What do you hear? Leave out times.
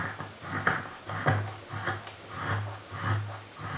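A carving knife paring thin shavings off a wooden spoon in finishing cuts.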